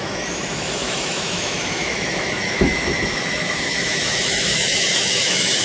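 An OCA laminating machine runs with a steady rush of air that grows louder, carrying a high whine that falls a little at first and a fainter steady tone beneath it. There is a single knock about two and a half seconds in.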